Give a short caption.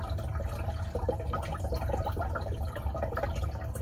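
Water trickling steadily in a turtle tank, with a low rumble underneath and many small crackles.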